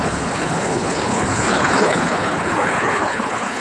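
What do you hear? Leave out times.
Steady outdoor background noise, an even hiss with no distinct event, of the kind made by distant traffic or wind.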